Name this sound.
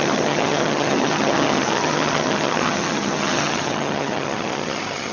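ocean surf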